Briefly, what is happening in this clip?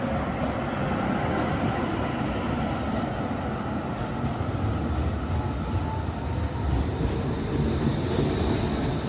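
City trams running past on street track: a steady rumble of steel wheels on rail.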